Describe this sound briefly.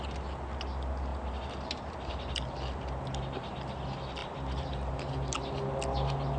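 Close-up chewing and lip-smacking of someone eating grilled chicken with his hands, a run of many short, wet clicks over a steady low hum.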